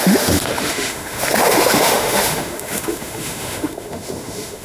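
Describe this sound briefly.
Water slapping and knocking against the hull of a small boat drifting on a choppy sea, with wind buffeting the microphone.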